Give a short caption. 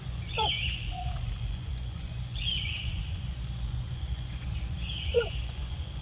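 Outdoor ambience: a steady low rumble under a faint, steady high insect drone.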